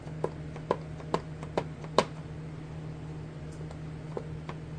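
A clear acrylic stamp block is tapped onto an ink pad five times, light sharp taps about half a second apart, the last the loudest. A couple of fainter taps follow as the stamp is pressed onto paper, over a steady low background hum.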